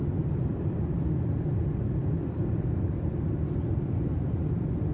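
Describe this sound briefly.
Steady cabin noise inside a Boeing 787 Dreamliner: a low, even rumble of its GEnx-1B engines and airflow, heard from a window seat behind the wing.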